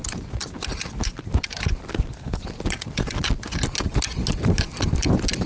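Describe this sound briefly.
Rapid, irregular clatter of hoofbeats, like a herd of hoofed animals running.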